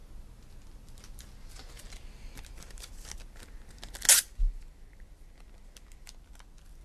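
Hands handling trading cards and their packaging: faint small clicks and rustles, with one short, sharp rasp about four and a half seconds in followed by a softer one with a low thump.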